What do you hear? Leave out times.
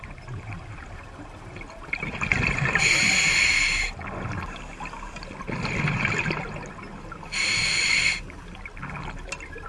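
Open-circuit scuba breathing heard underwater.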